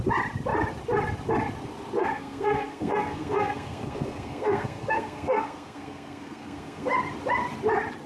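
A dog barking over and over, in runs of three to five barks with short pauses between.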